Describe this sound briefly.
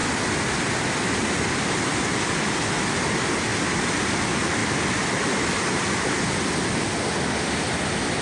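Raymondskill Falls, a tall tiered waterfall in heavy flow: a steady, loud rush of falling white water.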